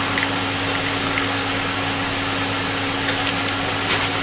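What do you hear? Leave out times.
Steady low electrical or fan hum of the room, with a few faint, scattered clicks from a 3D-printed plastic part and small hardware being handled.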